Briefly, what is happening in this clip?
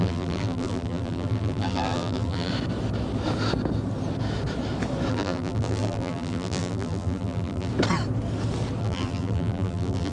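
Steady low hum of an idling vehicle engine.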